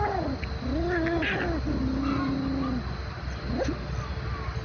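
Schnoodle puppies whining: about four short whimpers that rise and fall in pitch in the first three seconds, the last one drawn out a little longer.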